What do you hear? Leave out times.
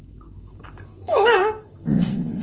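Alexandrine parakeet calling.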